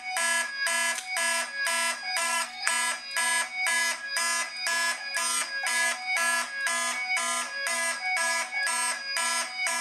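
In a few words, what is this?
fire alarm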